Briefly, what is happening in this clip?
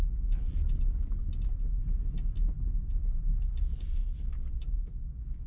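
A car driving slowly over a gravel lot, heard from inside the cabin: a steady low road rumble with scattered clicks of stones under the tyres.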